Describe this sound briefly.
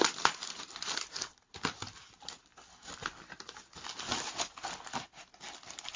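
Cardboard and crinkly paper packaging being torn open and crumpled by hand, a busy, irregular rustling and tearing.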